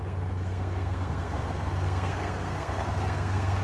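Pacific Surfliner passenger train passing, a steady rumble of its bi-level cars on the rails that grows louder over the first couple of seconds, then holds.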